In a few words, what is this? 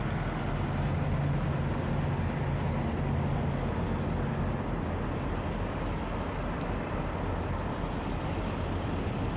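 truck engine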